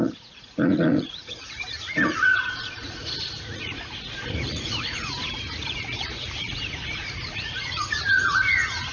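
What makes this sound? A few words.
animal call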